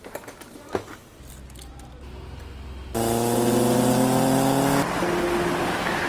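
A few sharp clicks from handling a scooter, then a low engine hum. About three seconds in a louder engine cuts in, revving with slowly rising pitch. Near five seconds it gives way to a rushing noise.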